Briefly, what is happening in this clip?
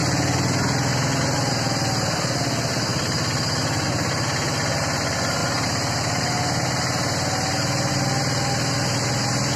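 Auto-rickshaw engine running steadily, heard from inside the auto-rickshaw as it drives through flood water.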